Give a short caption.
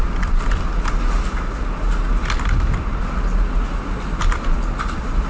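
Scattered, irregular clicks of computer keyboard keys and a mouse as shortcuts and clicks are entered, over a steady low hum.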